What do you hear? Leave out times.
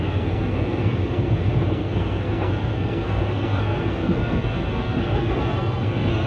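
Indian Railways ICF passenger coach running on the track.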